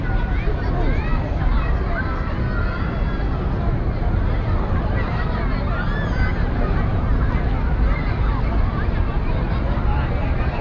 National Theater, Taipei - in the square